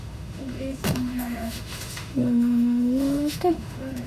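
A single low voice held on one steady note for just over a second in the second half, rising slightly at its end. A sharp click comes about a second in.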